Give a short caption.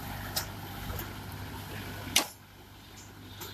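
Mahindra tractor's diesel engine running steadily while its AgriBULL backhoe bucket digs through brick and concrete rubble. Scattered clinks and knocks of rubble, with three much louder sharp knocks.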